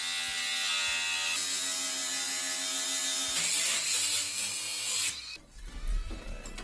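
Angle grinder with a thin cut-off wheel slicing through a truck's sheet-metal body panel: a steady high motor whine whose pitch shifts as the wheel bites, stopping about four and a half seconds in. Then a run of low thumps and rattles as the cut piece of panel is worked loose by hand.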